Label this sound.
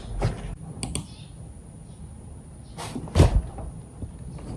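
book pages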